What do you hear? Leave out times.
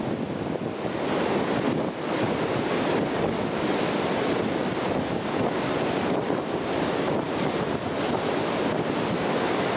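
Ocean surf breaking and washing up the sand at the water's edge: a continuous rush of foaming water that eases briefly a couple of times between waves.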